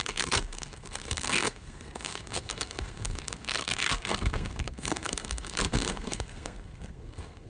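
Foil trading-card booster pack being torn open and crinkled by hand: a run of irregular rips and crackling wrapper noise, thinning out near the end.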